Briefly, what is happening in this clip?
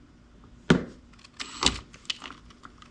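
A power drill runs in short bursts, backing fasteners out of an ATV's plastics and frame.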